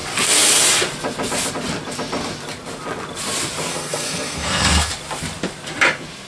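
A cardboard shipping box being opened by hand: cardboard and packing rustling and scraping in several bursts, the longest about half a second in, with a couple of sharp knocks near the end.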